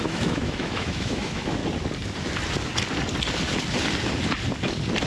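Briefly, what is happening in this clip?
Wind rushing over the microphone of a camera riding down a mountain-bike trail, with the bike's tyres and frame knocking over the bumps.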